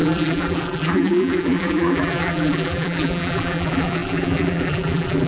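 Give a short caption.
KTM SX-F motocross bike's four-stroke single-cylinder engine ridden hard on a dirt track, its pitch rising and falling over and over as the rider revs out, shifts and backs off.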